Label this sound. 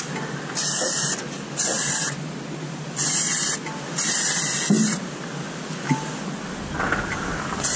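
spray can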